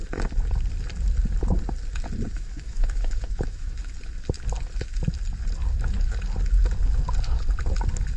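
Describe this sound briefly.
Underwater sound picked up by an action camera in its housing.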